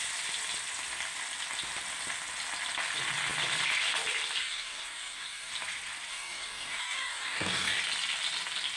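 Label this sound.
frying oil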